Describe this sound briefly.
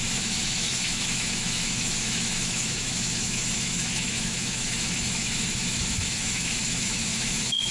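Bacon strips sizzling in a frying pan: a steady high hiss of frying fat, with a few brief clicks as the strips are moved about in the pan.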